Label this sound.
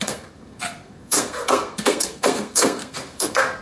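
baby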